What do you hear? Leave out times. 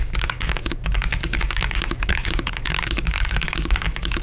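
Fast continuous typing on an FL.eSports MK870 mechanical keyboard with lubed, filmed Gateron G Pro 2.0 Brown tactile switches on a polycarbonate plate. The keystrokes come as a dense stream of clicks, with a few brief pauses.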